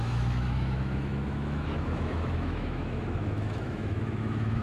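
Steady low engine hum over road traffic noise.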